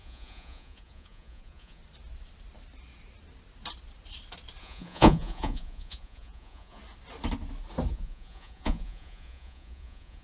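Broom handle and plastic wall-mounted broom holder knocking against the wall as the handle is fitted into the holder. A light click comes first, then a sharp knock about halfway through, the loudest, and three smaller knocks in the last few seconds.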